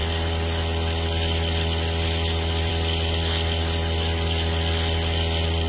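Small airbrush compressor running with a steady hum, with the hiss of air through the airbrush as it sprays colour onto nail tips; it cuts off suddenly near the end.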